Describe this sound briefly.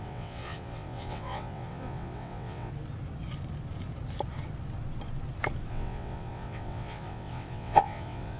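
Cleaver chopping cooked meat on a wooden log chopping block.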